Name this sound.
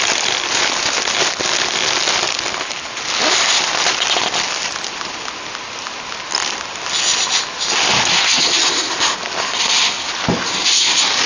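mouse bedding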